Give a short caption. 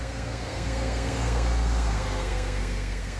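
Road traffic passing close by.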